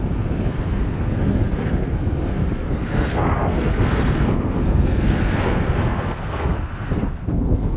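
Wind from flight buffeting the camera microphone under a 14.7 m² miniwing in a 7–8 m/s wind: a steady, low rushing noise that swells and eases, dipping briefly near the end.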